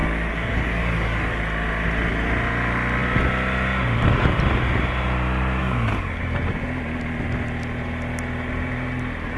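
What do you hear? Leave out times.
Motorcycle engine running at road speed, its note rising and falling several times with throttle and gear changes.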